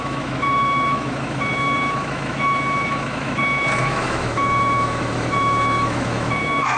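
Vehicle reversing alarm beeping steadily about once a second over a low engine hum, as the mini tractor backs up with its loaded trailer. A short louder chirp sounds near the end.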